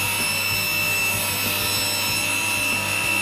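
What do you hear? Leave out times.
Table saw running, its blade being raised up through a new wooden zero-clearance insert and cutting its own slot.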